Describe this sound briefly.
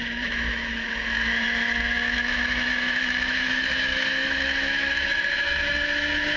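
Radical race car's engine running hard under load, recorded from the cockpit.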